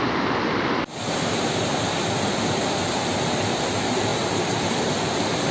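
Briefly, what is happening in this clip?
Floodwater rushing in torrents, a loud steady rush of water noise.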